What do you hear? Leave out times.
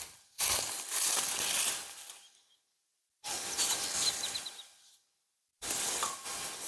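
Aluminum sections of a sectional flagpole being worked apart by hand at a joint: four bursts of scraping and grinding, metal on metal.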